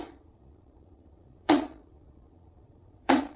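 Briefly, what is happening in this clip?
Full strokes on a snare drum with both drumsticks landing together.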